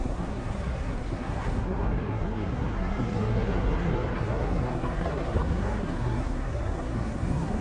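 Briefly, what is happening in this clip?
Steady deep roar and rush of an erupting volcano's lava, a wind-like noise with a heavy rumble underneath.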